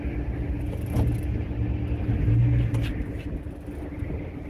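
A small boat's outboard motor idling with a steady low hum, under wind rumbling on the microphone that swells about halfway through, with a few light clicks.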